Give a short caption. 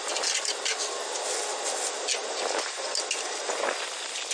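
A steady outdoor hiss with many scattered sharp clicks and clanks, like tie-down chains and binders being handled against the steel trailer deck.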